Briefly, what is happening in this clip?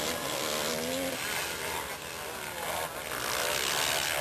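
Motocross dirt bike engines revving hard, several bikes at once, their pitch rising and falling with the throttle.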